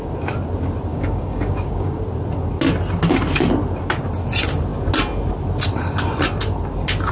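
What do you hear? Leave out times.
Knife cutting and paring an unripe green mango over a metal bowl: irregular sharp clicks and short scrapes, mixed with chewing of raw mango.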